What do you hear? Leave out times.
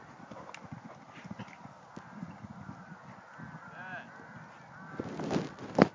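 Birds calling steadily in the background.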